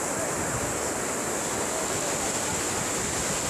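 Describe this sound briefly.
Shallow surf washing in and out over sand, a steady rushing wash that swells and eases as each small wave comes in.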